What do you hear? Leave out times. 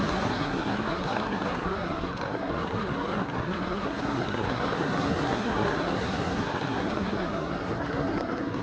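RC foam plane's electric motor and propeller running with a steady whine, over wind rush on the onboard camera.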